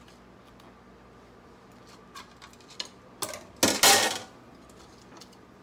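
A few light clicks and knocks of kitchen items being handled on a countertop. About three and a half seconds in comes a loud, brief brushing rustle right at the microphone as a hand passes over the recording phone.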